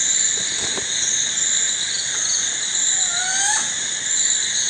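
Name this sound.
flying squirrel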